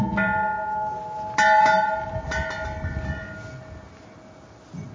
Giant Windchime Array on Danube Island
6 giant windchimes, driven by 10 meter high finned poles. Located on the new island Donauinsel formed by dredging the New Danube channel, for flood control.
Vienna, Austria, 8 December 2011